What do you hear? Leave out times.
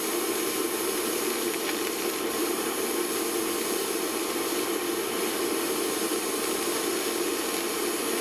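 Lift-TIG welding arc burning steadily on steel, a continuous even rushing hiss.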